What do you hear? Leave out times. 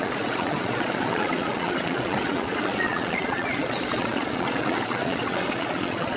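Steady rush of flowing water.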